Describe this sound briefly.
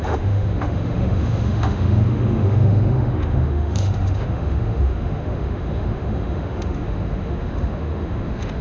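City street traffic running steadily.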